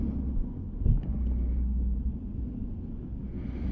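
Motorcycle engine idling, a steady low rumble, with wind buffeting the microphone; a single knock about a second in.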